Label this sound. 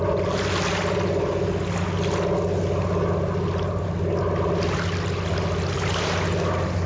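waves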